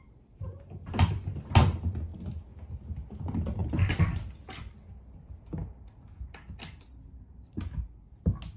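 Kittens batting at a wooden ball-track tower toy on a wooden floor: irregular wooden knocks and clicks, with a denser rattle of the balls about three and a half seconds in.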